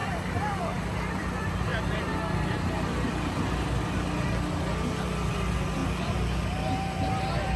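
Farm tractor engine running steadily as it tows a parade float past close by. Crowd voices call out over it, with one long held call near the end.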